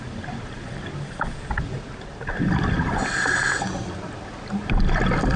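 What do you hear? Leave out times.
Scuba diver breathing through a regulator, heard underwater: a hissing inhale through the demand valve alternating with a low rumbling gush of exhaled bubbles, about six or seven breaths over the stretch.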